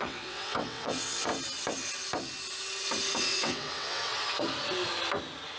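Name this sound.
hammer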